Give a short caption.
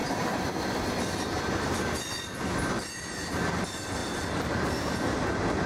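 Freight cars of a manifest train rolling past close by.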